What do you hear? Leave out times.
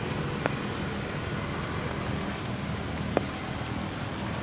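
Steady rain falling through the forest canopy over a low, steady hum, with a few sharp ticks of drips or snapping twigs.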